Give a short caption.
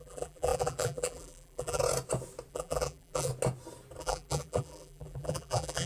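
Large fabric shears cutting through the layers of a quilted patchwork mat: a long run of irregular snips.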